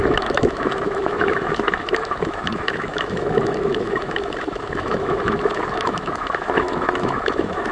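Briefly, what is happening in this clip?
Muffled underwater sound from a camera held below the surface over a reef: a steady low rush of water with scattered sharp clicks and pops.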